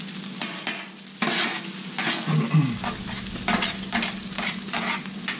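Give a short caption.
Chorizo sizzling on a Blackstone flat-top griddle while a metal spatula scrapes and chops against the griddle top in quick, repeated strokes.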